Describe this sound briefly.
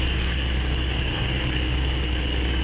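DE24 diesel locomotive's engine running with a deep steady hum that steps up and down in pitch a couple of times, under a steady high-pitched hiss.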